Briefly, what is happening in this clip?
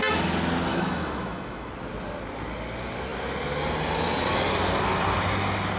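Vehicle horns of a departing convoy.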